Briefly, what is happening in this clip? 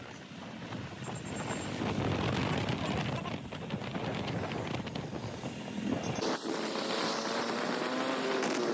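A motorcycle on the move: engine noise and wind rushing and buffeting over the microphone, rising and falling in strength.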